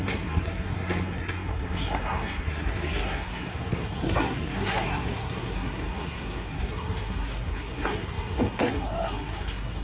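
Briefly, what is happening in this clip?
A large motor yacht's diesel engines running at idle, a steady low hum, with indistinct voices in the background.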